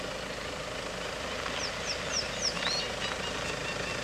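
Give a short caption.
A vehicle's engine idling steadily. A bird calls a few times over it, each time a quick run of three or four high, falling notes.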